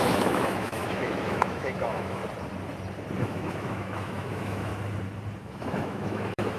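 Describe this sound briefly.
Wind buffeting the microphone at a riverbank, with a low steady drone underneath.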